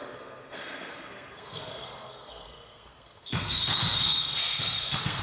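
Volleyball bouncing on a gym floor amid footsteps and voices, in a large echoing sports hall; the sound gets suddenly louder about three and a half seconds in.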